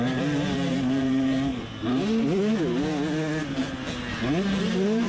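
Minicross (junior motocross) bike engine heard from a camera mounted on the bike, held at high revs, then backing off briefly about two seconds in and revving up and down again, with a rising rev near the end.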